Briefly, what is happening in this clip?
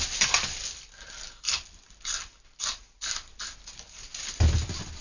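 Raw green onion being bitten into and chewed.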